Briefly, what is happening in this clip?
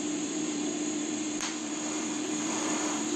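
TIG welding arc from a welding inverter on thin aluminium angle at 90 amps without filler wire.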